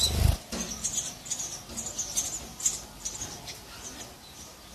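House sparrows cheeping at a nest, a scatter of thin high peeps, with one low thump about half a second in.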